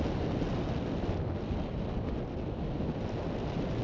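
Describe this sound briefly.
Wind buffeting a flying drone's onboard microphone: a loud, steady low rush with irregular low thumps as gusts hit.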